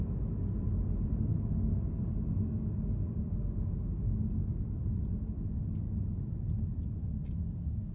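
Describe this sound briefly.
Car heard from inside while driving in city traffic.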